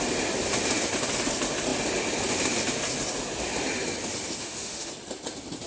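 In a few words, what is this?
train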